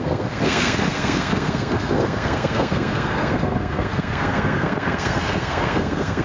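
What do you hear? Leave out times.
Wind buffeting the microphone over a steady rumble of traffic and an approaching UP Express diesel multiple-unit train.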